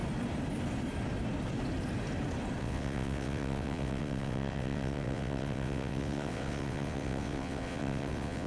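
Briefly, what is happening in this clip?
Empty coal hopper cars of a CSX freight train rolling past close by: steel wheels on rail making a steady, loud rumble and rattle.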